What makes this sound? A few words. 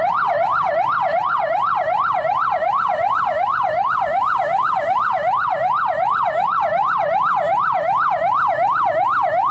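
siren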